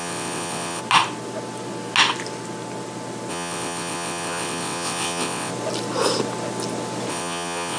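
A metal fork clicks twice against a plate, two sharp clicks about a second apart, while strands of spaghetti squash are gathered. Then faint chewing of a mouthful.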